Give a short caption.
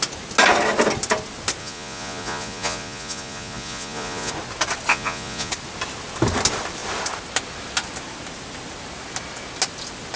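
Scattered sharp clinks and knocks of a steel kettle, metal cup and fork being handled, with long gaps between them.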